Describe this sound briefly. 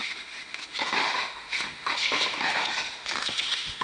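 Tennis rally on a hard court.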